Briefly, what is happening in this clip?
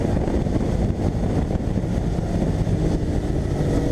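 Motorcycle engine under hard acceleration.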